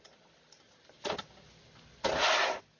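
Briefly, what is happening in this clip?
Shrimp frying in a metal sauté pan while being turned with a slotted plastic spatula.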